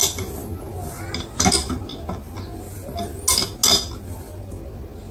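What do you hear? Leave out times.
Adjustable steel wrench clinking against the metal priming plug of a jet water pump as the plug is tightened after the pump has been filled with water to prime it: irregular sharp metallic clinks.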